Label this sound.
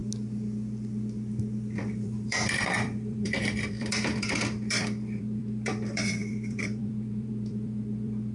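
spatula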